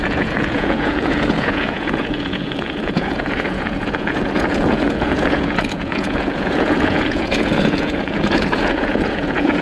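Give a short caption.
Mountain bike riding down a dirt singletrack: a steady rush of tyre and riding noise, broken by frequent short rattles and knocks as the bike goes over rough ground.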